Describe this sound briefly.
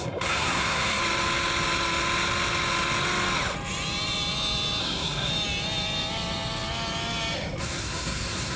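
Electric motors of a Huina RC excavator whining as the boom, arm, bucket and turntable are driven in turn, the pitch stepping and briefly rising and falling each time a motor starts or stops.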